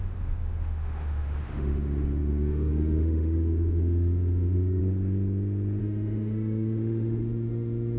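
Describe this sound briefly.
2017 Ford Focus ST's turbocharged 2.0-litre four-cylinder through a CNT Racing cat-back exhaust, heard from inside the cabin.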